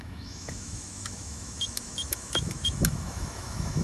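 Four short, evenly spaced beeps from a Linear gate keypad as an access code is keyed in, with small button clicks, then a clunk and low rumble near the end as the gate operator's motor starts.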